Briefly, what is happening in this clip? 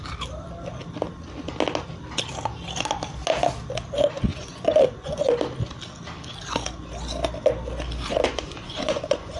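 Close-miked biting and chewing of a wet terracotta clay-pot piece.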